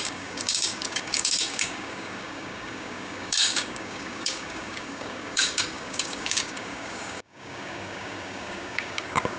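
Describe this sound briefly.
A ratchet wrench clicking in short, irregular runs as the intake manifold bolts of a 1990 Saab 900S engine are tightened.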